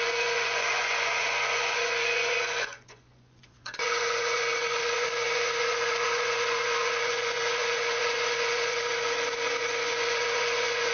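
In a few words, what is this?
metal lathe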